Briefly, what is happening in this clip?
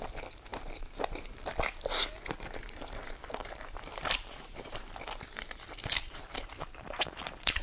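Close-miked eating: chewing with repeated crisp, crunchy bites.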